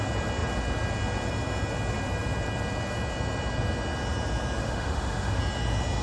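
Steady low rumble and hiss of background noise, with a few faint steady high tones above it.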